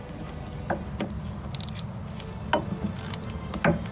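3/8-inch ratchet with a 10 mm socket and extension clicking as it backs out a wheel cylinder mounting bolt on a rear drum brake: a handful of separate clicks, getting louder toward the end.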